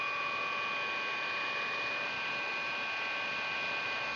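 Electric heat gun running steadily: its blower fan rushes hot air out of the nozzle, with a steady whine from the fan motor.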